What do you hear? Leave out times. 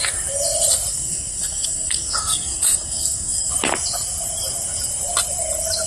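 A steady high-pitched insect chorus.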